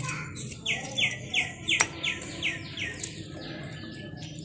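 A bird singing a run of about ten quick downward-sliding notes, about three a second, starting about a second in and fading out after a couple of seconds. A single sharp click falls about two seconds in.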